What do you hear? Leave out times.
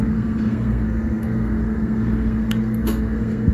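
Steady low electrical hum, holding one pitch, with a few faint light clicks scattered through it.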